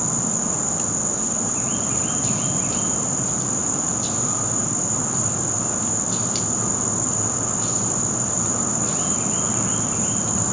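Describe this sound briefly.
A steady insect chorus: one constant high-pitched drone, with a few short runs of quieter chirping underneath.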